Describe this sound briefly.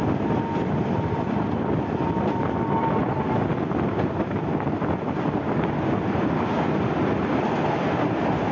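Sri Lankan railcar T1 515 running along the track, heard from an open window: a steady rumble of wheels and engine with some wind across the microphone.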